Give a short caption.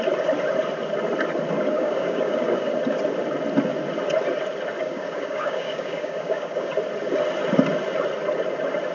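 Underwater swimming-pool sound picked up by a submerged camera: a steady muffled rush of water, with scattered knocks and thuds from players struggling at the bottom.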